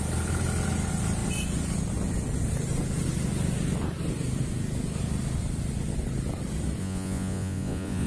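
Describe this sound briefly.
Small motor scooter engines running on the move, a steady low drone with road and wind noise, heard from the back of a riding scooter.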